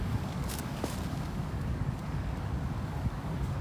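Low, steady outdoor background rumble, with a couple of faint clicks about a second in.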